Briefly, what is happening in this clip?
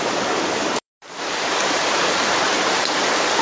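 Steady rushing noise, like water running.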